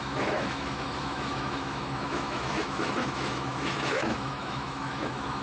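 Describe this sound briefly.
Balloons being handled: a latex twisting balloon rubbed and pulled while it is tied around a foil number balloon, giving a few short rustles.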